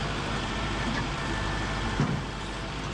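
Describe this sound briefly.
A heavy vehicle engine running steadily.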